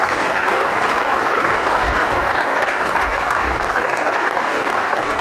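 Outdoor crowd applauding: many hands clapping in a steady, dense patter.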